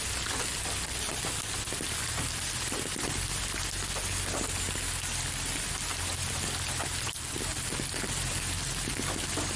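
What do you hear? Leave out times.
Steady rain.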